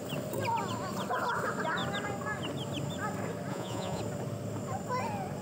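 Serama bantam chickens clucking in short calls, busiest from about a half to one and a half seconds in and again about four and a half seconds in, with thin high chirps in the background.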